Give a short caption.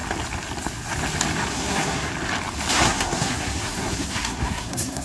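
Wind buffeting the microphone with a steady, irregular rumble, over which nylon tent fabric rustles in a few brief swishes as a pop-up tent is handled and shaped.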